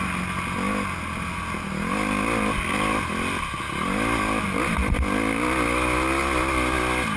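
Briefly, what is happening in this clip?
Honda CRF150R's four-stroke single-cylinder engine revving up and down again and again as the dirt bike is raced, picked up by a camera mounted on the bike.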